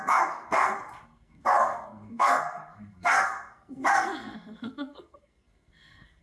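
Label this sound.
dog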